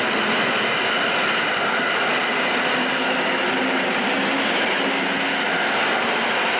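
Koleje Mazowieckie EN57AKM electric multiple unit moving along the platform: a steady loud rumble of wheels and running gear, with a faint whine that rises slightly in pitch in the middle.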